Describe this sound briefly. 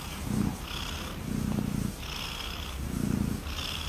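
Siamese-type domestic cat purring softly while being stroked on the head.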